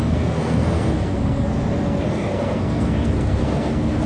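Volvo B7TL double-decker bus under way, heard from inside the saloon: its Volvo D7C engine and cooling fans make a steady low drone with a held hum, whose pitch shifts slightly about a second in.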